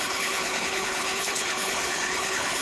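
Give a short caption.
A motor-driven cable winch runs steadily, hauling a wire rope that drags a pipe-cleaning tool through a large pipe.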